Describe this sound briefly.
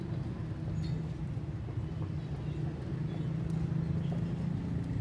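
Street ambience: a steady low rumble of motor traffic, with a few faint clicks.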